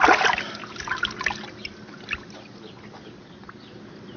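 A fish splashing and thrashing at the water's surface: a burst of splashing about a quarter second in, then smaller splashes and drips that die away.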